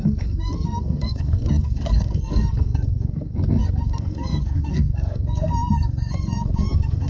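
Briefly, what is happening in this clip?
Spinning fishing reel being cranked, a whirring whine that rises and falls with each turn of the handle, over a heavy low rumble.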